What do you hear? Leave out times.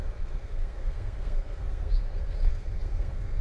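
A songbird calling in four short bursts of high, arched chirps.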